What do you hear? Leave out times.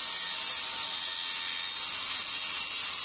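Vertical band sawmill running steadily as its blade saws lengthwise through a small-leaf acacia log, ripping it into boards.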